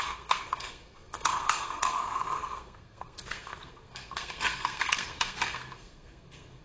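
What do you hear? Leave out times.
Hands handling a plastic transformer toy car: irregular bursts of clicking and rattling plastic with some rubbing, coming in clusters and pausing in between.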